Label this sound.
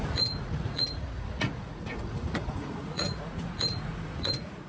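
hammer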